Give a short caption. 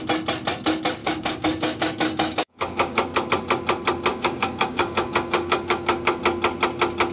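Hydraulic rock breaker on a Hyundai excavator hammering rock in rapid, even blows over the excavator's steady engine hum.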